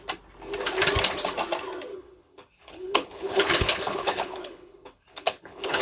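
Lawnmower recoil starter rope pulled repeatedly, about two seconds per pull, the engine turning over without firing: a compression test with a gauge in the spark-plug hole. Two pulls, and a third begins near the end. The reading comes out at only about 2 bar, low compression.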